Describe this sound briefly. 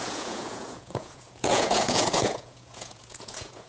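A large cardboard shipping box being handled and opened.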